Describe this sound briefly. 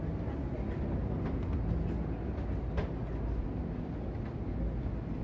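Steady low rumble of outdoor background noise with a faint hum, a few soft clicks and faint distant voices.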